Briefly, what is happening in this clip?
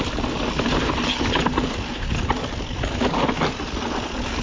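Mountain bike riding down rough dirt singletrack: tyres rolling and crunching over the trail, with frequent knocks and rattles from the bike over bumps and a heavy low rumble.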